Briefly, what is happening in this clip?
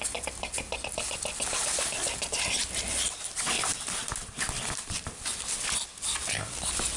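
A ferret dooking, a rapid chuckling cluck, with scrabbling and rustling from its fabric play tunnel as it is played with by hand.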